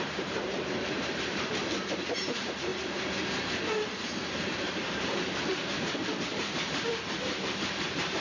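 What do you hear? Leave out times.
Covered hopper cars of a freight train rolling past close by, their steel wheels clicking and rumbling over the rails in a steady, loud stream of noise.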